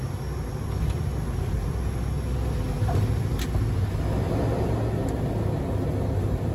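Cockpit noise of an ATR 72-600 on its landing roll: the turboprop engines and propellers with runway rumble, a steady low drone that grows louder about a second in and again around four seconds in. A single sharp click sounds near the middle.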